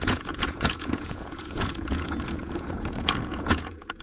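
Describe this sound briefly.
Mountain bike rattling down a rough dirt trail: a dense, irregular clatter of chain, frame and knocks from bumps.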